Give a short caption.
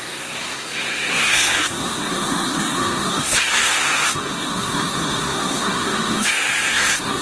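Shark hand vacuum running continuously.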